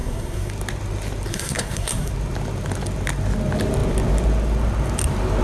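Puppy chewing and squirming with a rubber toy on a blanket: faint scattered clicks from teeth and collar hardware, over soft rustling that grows in the second half.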